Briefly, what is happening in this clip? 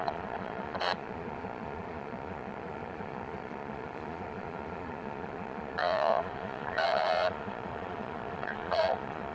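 EMD GP38-2 diesel locomotive, with its 16-cylinder two-stroke engine, running steadily as it rolls by with a string of tank cars.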